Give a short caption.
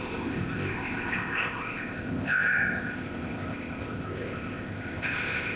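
Steady machine running noise with several whining tones, from the soundtrack of a toilet demonstration video.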